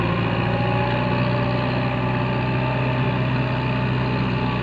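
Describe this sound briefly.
Tractor engine running steadily under load as it pulls a disc implement through a flooded rice paddy.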